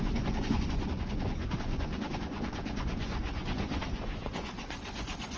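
Ice-fishing tent's fabric walls flapping and rattling rapidly in gusty storm wind, with a low wind rumble underneath. The flapping eases a little in the last couple of seconds.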